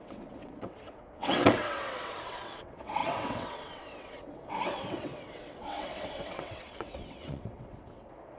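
Corded electric drill used as a screwdriver, backing the screws out of a metal chair frame's seat in four short runs, each with a falling whine. A short knock follows near the end.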